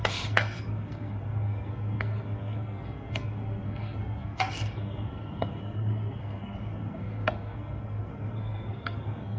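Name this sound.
spoon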